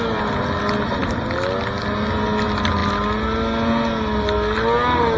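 Snowmobile engine running through deep powder. Its pitch drops as the throttle is eased, then climbs again as it is opened, with a brief surge of revs near the end.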